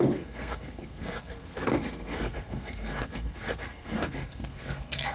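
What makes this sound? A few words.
ice eating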